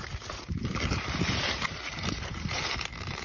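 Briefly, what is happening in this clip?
Wind buffeting the microphone outdoors: a continuous rushing noise that surges and eases, with brief dips.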